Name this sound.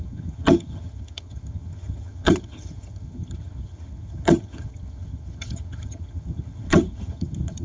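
axe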